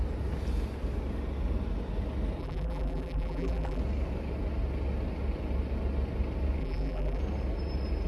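Steady low rumble inside a car's cabin as it sits in stopped, bumper-to-bumper traffic: the engine idling under the hum of the surrounding traffic.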